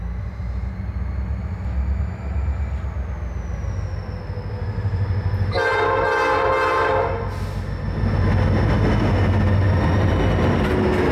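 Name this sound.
freight train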